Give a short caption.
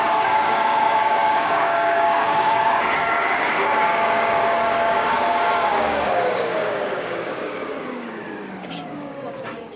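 Bissell Pet Pro upright carpet washer running steadily with a constant motor whine.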